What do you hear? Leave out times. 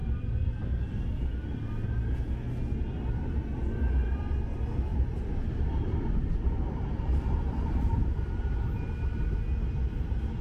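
Bombardier M5000 tram running along its track, heard from inside the car: a steady low rumble of wheels on rail.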